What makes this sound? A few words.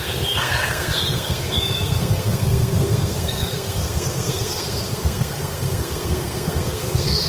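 crow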